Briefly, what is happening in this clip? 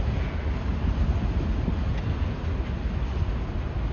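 A long freight train rolling past, a steady low rumble of its cars on the rails.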